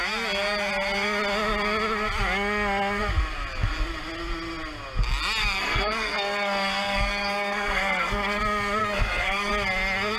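Small Jawa 50 Pionýr two-stroke motorcycle engine revving hard under racing load, climbing in pitch, holding, then falling off for a moment about three and a half seconds in before revving up sharply again about four and a half seconds in.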